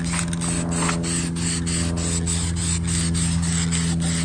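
Aerosol can of high-heat spray paint hissing in quick, repeated short bursts as the steel stove is painted black, over a steady low hum.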